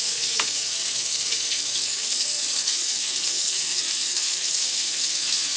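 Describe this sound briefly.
Korean abalone frying shell-side down in hot oil in a small pan over a high gas flame: a steady sizzle with a few faint pops.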